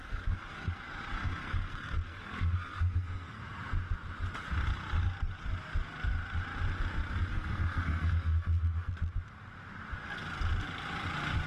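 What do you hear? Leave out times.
Onboard sound of a rental go-kart's engine at race pace, its note rising and falling in pitch as the kart slows for and accelerates out of corners, with heavy low rumbling and thumping on the camera mount.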